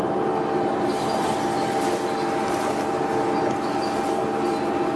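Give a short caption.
Interior of a New Flyer D40LF diesel transit bus under way: engine and drivetrain running steadily with a constant whine, over road noise and light rattles.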